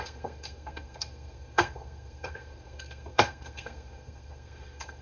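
Scattered light clicks and ticks of a small metal screwdriver tip working at a ZIF ribbon-cable connector latch on a circuit board, two of them sharper, about two and three and a half seconds in.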